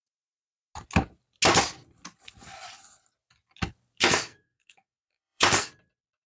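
Pneumatic nailer driving three nails into wood, each shot a sharp bang, with lighter clicks before the first two and a short hiss of air after the first.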